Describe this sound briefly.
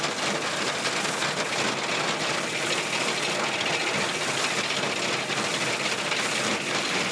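Small threshing machine driven by an animal-powered gin, running steadily as wheat sheaves are fed into its drum to separate the grain from the ears.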